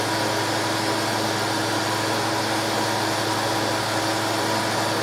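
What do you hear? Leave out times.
Steady, unchanging hiss with a constant low hum and a few faint steady tones.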